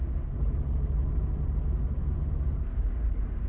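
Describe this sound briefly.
Car interior noise while driving: a low engine drone and road rumble.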